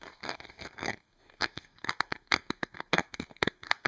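Fingertips and nails tapping and scratching on a stiff, crinkly object, a quick irregular run of sharp taps with a short scratchy stretch in the first second.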